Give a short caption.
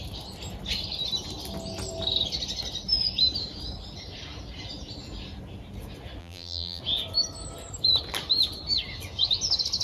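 Birds chirping and singing in several short bursts, faint, over quiet outdoor background noise.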